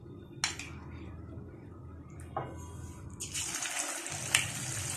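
Marinated chicken 65 pieces going into hot oil in a kadhai: after a couple of light clicks, the oil breaks into a steady sizzle about three and a half seconds in as deep-frying begins.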